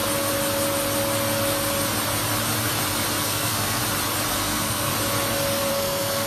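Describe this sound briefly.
Vertical plastic colour mixer running: a steady machine hum with several held tones over a continuous rush of noise. One mid-pitched tone fades out and comes back a couple of times.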